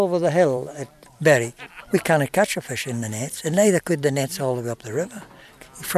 Paxton, Scottish Borders, UK - River Voices - George Purvis, Paxton
Field interview with George Purvis, skipper at Paxton netting station, one of the last two netting stations on the River Tweed in the Scottish Borders.
George talks about reading the river, the fish and the wind, and his many years' experience of net fishing.
5 September 2013